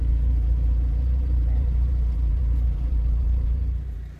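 Steady low rumble that drops away about four seconds in.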